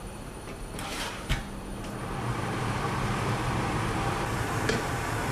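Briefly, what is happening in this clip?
A few light knocks.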